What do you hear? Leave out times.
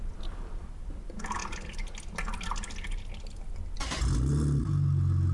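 Power steering fluid dripping and trickling from the open hose ports of a BMW E36's steering rack into a bucket.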